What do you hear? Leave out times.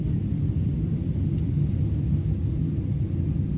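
Steady low rumble inside the cabin of a Boeing 777-300 airliner in flight: engine and airflow noise.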